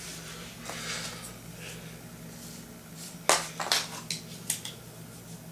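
Handling noises from a padded, bent steel bar and a marker pen on a wooden board: a sharp knock a little past halfway, the loudest sound, followed by a few light clicks, over a steady low hum.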